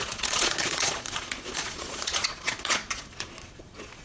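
Chip bag crinkling as it is handled: a dense crackle for about three seconds that then dies down.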